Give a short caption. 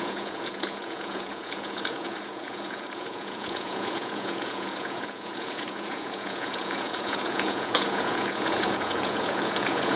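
Water at a rolling boil in a small stainless steel saucepan, a steady bubbling hiss, with a few light clicks along the way.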